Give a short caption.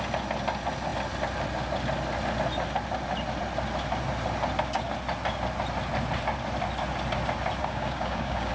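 Shantui DH17C2 bulldozer's diesel engine running steadily with a rapid, even clatter.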